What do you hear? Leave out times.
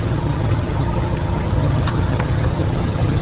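A slow-moving CSX intermodal freight train.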